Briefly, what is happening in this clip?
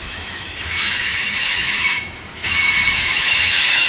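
Norfolk Southern grain train's covered hopper cars rolling past on a curve, their wheels squealing in high-pitched bursts that come and go over the low rumble of the cars. The squeal is flange squeal from the wheels grinding against the rail through the curve.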